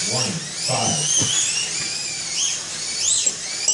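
Several slot cars' small electric motors whining at high pitch, each whine rising and then falling away again and again as the cars speed up and slow down around the track, the whines overlapping.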